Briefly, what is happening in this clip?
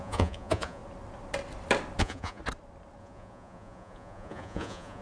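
Unboxing a small 3D printer: cardboard box flaps and foam packing inserts scraping and rustling, a plastic bag crinkling around the printer, and scattered knocks and thunks as things are handled and set down on the table.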